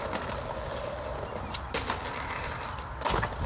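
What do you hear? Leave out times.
Skateboard wheels rolling over brick pavers.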